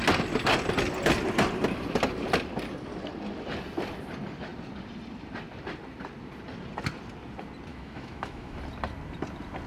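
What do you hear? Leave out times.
Tatra T3 trams running past on street track, their wheels clacking over rail joints and points.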